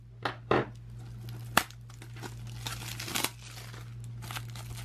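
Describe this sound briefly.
Thin plastic shrink wrap crinkling and tearing as it is cut with scissors and peeled off a Blu-ray case, with many irregular sharp crackles and snaps.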